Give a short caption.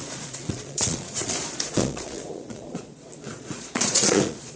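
Knife blade slicing through the packing tape and cardboard of a shipping box, with a series of sharp knocks and scrapes as the box is turned and handled on the bench. A steady low hum runs underneath.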